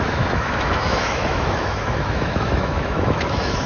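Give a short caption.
Wind buffeting the microphone of a camera on a moving electric-assist bicycle, mixed with tyre and road noise.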